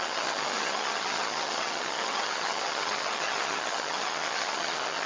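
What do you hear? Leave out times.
Evening insect chorus.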